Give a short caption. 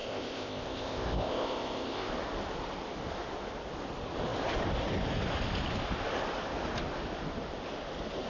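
Sea waves washing and surging against the shore, with wind gusting across the microphone.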